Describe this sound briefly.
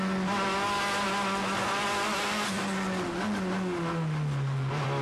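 Audi A3 race car's engine heard from inside the cockpit, driven hard at high revs.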